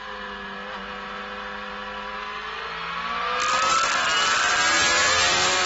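Sportbike engine on a race track, heard from the bike it is mounted on: the note holds, sagging slightly, then climbs as the bike accelerates out of a corner. From about halfway in, wind rushes loudly over the microphone.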